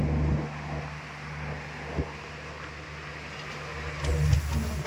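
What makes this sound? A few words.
engine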